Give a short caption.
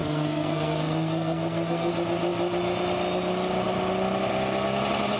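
Turbocharged diesel pulling truck's engine under full load as it pulls the sled.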